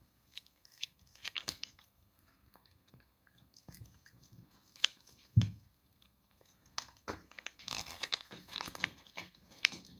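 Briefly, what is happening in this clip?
A cat eating jelly wet food from a foil Whiskas pouch held to its mouth: irregular wet licking and chewing clicks, with crinkling of the pouch.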